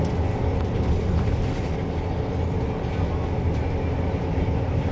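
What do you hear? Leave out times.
Neoplan Centroliner bus cruising at motorway speed, heard from inside the cabin: a steady engine drone and road rumble with faint scattered rattles.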